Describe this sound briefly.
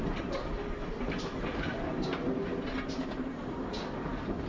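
GWR auto train, pannier tank 6412 coupled between autocoaches, rolling slowly past: a low rumble with irregular clicks of the wheels over rail joints.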